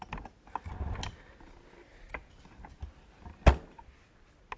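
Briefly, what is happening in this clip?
Handling noise from a handheld camera moved around against a jacket: scattered light clicks and fabric rustles.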